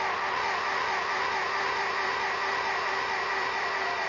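A public-address system after a crowd's loud chant: a steady hum with two held ringing tones, and the chant's echo fading under it.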